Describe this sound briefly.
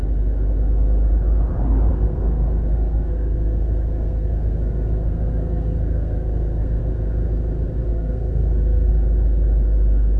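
Road traffic on a wide multi-lane street.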